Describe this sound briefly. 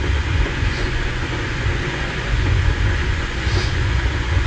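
Light clicks and taps of tiny measuring spoons against dye jars and plastic cups as powdered dye is measured out: a few scattered single ticks.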